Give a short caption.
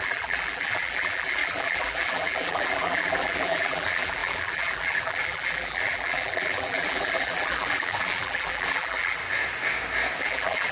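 Several battery-powered toy trains running on plastic track: their small motors and gears whir with a rapid, even clicking.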